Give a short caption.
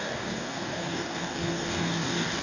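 Rolls-Royce Gem turboshaft engine running steadily on a test stand.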